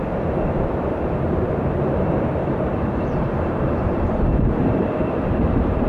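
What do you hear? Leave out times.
Jet engines of a Boeing 747-400F on final approach: a steady rushing drone with a thin high whine, swelling somewhat louder as the aircraft nears.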